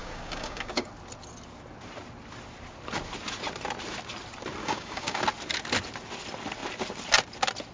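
Irregular small metallic clicks and rattles of something being handled by hand, getting busier from about three seconds in, with a sharper click near the end.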